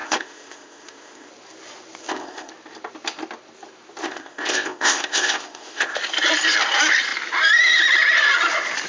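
See 'n Say farm-animal toy playing its recorded horse whinny, the loudest sound, in the last few seconds. Before it come a few clicks and knocks of plastic toys being handled.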